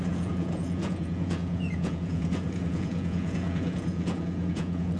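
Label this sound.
diesel locomotive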